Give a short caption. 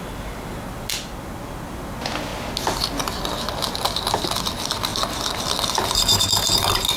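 Wire whisk stirring sugar and salt into a liquid in a glass bowl.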